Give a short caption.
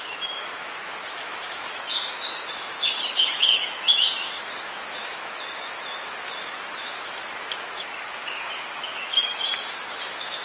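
Wild birds chirping and calling on and off over a steady background hiss.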